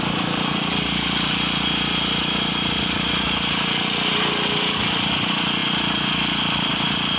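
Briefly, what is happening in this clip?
Concrete plate vibrator's small engine running steadily as the plate is worked over freshly poured slab concrete, compacting it.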